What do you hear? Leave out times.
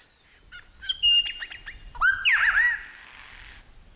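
Lyrebird singing a varied medley of mimicked calls.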